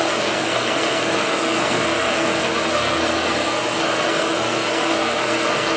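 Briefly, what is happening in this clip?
Milling machine spindle with a boring head running in reverse, not yet cutting: a steady motor and gear whir with a faint hum under it.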